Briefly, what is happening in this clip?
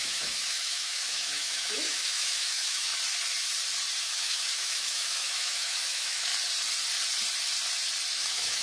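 Pancetta-wrapped chicken rolls sizzling steadily as they brown in a hot pot, with a few short knocks against the pot now and then.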